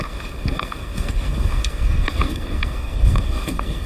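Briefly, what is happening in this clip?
Footsteps on a footbridge deck.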